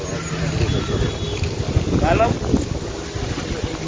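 Wind buffeting the microphone outdoors, a steady low rumble throughout. A brief voice rises in the background a little after two seconds in.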